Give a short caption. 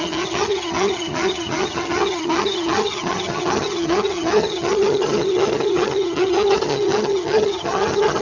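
Kawasaki Ninja H2's supercharged inline-four revved hard in quick repeated throttle blips.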